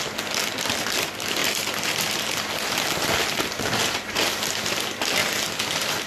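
Plastic packaging crinkling and rustling as a parcel is torn and opened by hand: a dense, irregular run of crackles.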